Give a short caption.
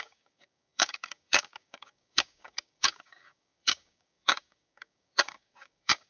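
A pair of shed whitetail deer antlers rattled together.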